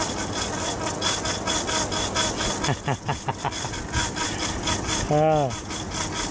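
Window air conditioner running, a steady compressor and fan hum with a rhythmic rasping that repeats a few times a second. The unit sounds sick, yet it is blowing cold on a newly fitted 35/6 µF dual run capacitor.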